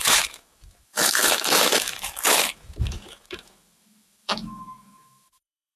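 Clear plastic saree packets crinkling and rustling as they are handled, in several bursts, then a single click about four and a half seconds in.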